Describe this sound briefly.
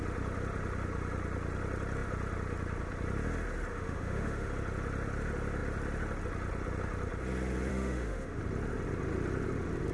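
Motorcycle engine running while being ridden.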